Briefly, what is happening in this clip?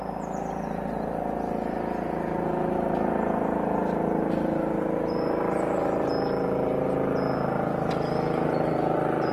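Rescue helicopter approaching to land.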